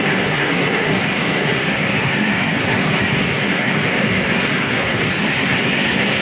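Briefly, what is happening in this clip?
Single-engine floatplane's piston engine and propeller running steadily, heard from inside the cabin.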